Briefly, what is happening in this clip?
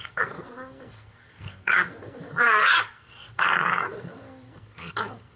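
English bulldog puppy play-growling at its bed.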